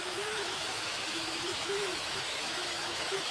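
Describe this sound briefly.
A power tool running steadily as it strips old paint off a steel trike frame down to bare metal, a constant rasping noise over a motor whine that wavers up and down.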